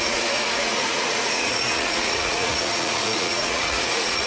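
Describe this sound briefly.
Shark NV600 Lift-Away upright vacuum cleaner running steadily while being pushed over a doormat: an even rush of air with a steady motor tone.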